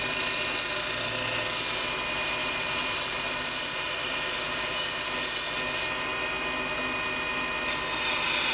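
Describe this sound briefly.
Wood lathe running with a steady motor hum while a hand-held turning tool cuts a spinning hardwood duck-call blank.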